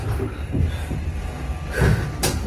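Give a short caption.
Dover hydraulic elevator car door opening, with a series of clunks and clicks.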